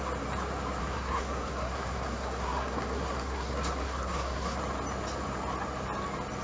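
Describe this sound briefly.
A small crawler bulldozer's diesel engine running steadily as it pushes gravel, a low even drone with no change in revs.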